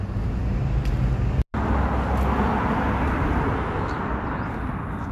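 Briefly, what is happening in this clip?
A car passing along the street.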